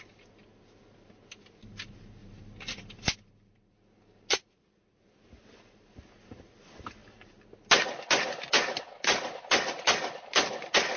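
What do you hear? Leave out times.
A handgun fired from inside a car's cabin.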